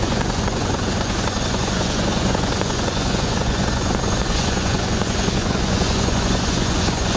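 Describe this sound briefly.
Boeing CH-47 Chinook's twin Lycoming T55 turboshaft engines and tandem rotors running steadily, a constant high turbine whine over a low rotor throb.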